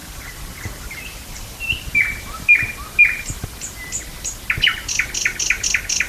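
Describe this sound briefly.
Nightingale singing in separate phrases of loud repeated notes and fast trills, with pauses between them.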